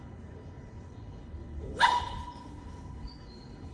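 A small shaggy dog barks at a cat once, sharply, about two seconds in.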